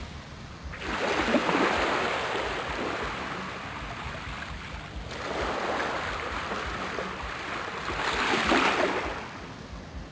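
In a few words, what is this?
waves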